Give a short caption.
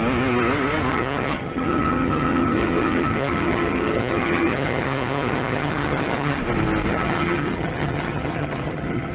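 Dirt bike engine at racing speed, heard from on board, its pitch rising and falling constantly with the throttle.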